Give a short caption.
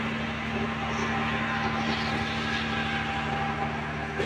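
Steady low machine hum, as of a motor or engine running, with a few faint clicks scattered through it.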